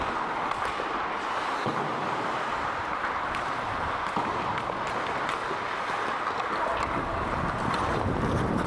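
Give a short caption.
Ice hockey play heard from a referee's helmet-mounted microphone: a continuous scrape of skate blades on ice with scattered sharp clacks of sticks and puck.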